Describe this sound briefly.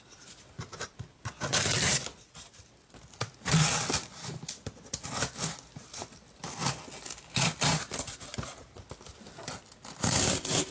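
A cardboard shipping box being opened: packing tape torn off and the flaps pulled open, in irregular bursts of tearing and scraping with sharp clicks between.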